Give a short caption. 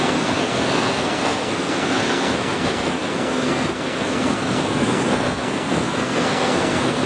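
Steady rush of airflow over the microphone of a Sky Surfer FPV glider in flight, with the even hum of its electric pusher motor and propeller running at constant throttle underneath.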